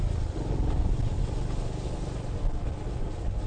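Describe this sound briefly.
Bajaj Platina 100 cc motorcycle's single-cylinder four-stroke engine running while riding a muddy dirt track.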